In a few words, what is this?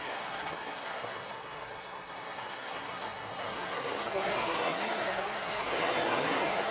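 waves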